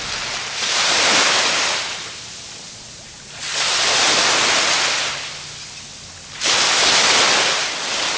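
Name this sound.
waves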